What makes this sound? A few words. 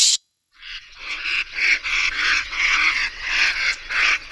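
duck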